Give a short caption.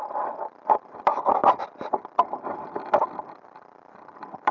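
Irregular rustling, scraping and clicking of hands and clothing rubbing close to the microphone while a small caught fish is handled.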